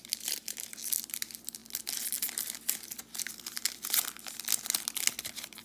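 Foil wrapper of a 2021 Score NFL trading card pack crinkling and tearing as it is opened by hand, a dense run of small crackles; the pack slides open easily.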